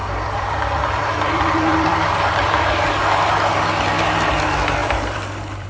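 Model Class 156 diesel multiple unit running along the track: its running noise swells over about a second, holds, then fades before the end. A steady low hum sounds underneath throughout.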